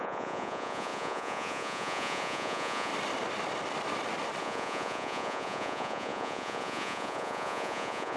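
Seoul Metro Line 1 retrofitted rheostatic-control electric train passing close by: a steady, loud rumble and rush of wheels on rail. A faint high tone sounds through the first half.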